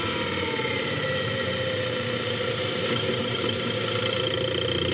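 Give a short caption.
Motorcycle engine under way: it pulls away and accelerates through the gears, its pitch rising and dropping again and again.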